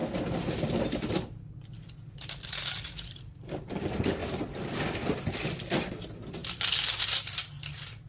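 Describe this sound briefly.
A pile of steel-bladed, plastic-handled scissors clinking and clattering as they are rummaged through and picked up, in irregular bursts of clatter with short pauses between.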